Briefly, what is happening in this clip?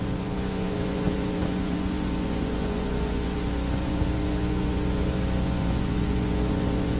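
Steady electrical mains hum, a low buzz with several overtones, over a light hiss, with no programme sound.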